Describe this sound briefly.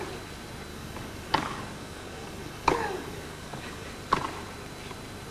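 Tennis rally.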